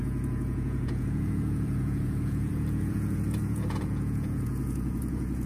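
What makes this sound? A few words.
truck engine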